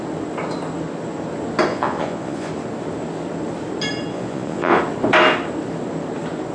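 Metal-on-metal clanks around a steel motorcycle lift as its ratchet tie-down straps are unhooked. A couple of light knocks come about one and a half seconds in and a brief metallic ring a little later, then two loud clanks half a second apart.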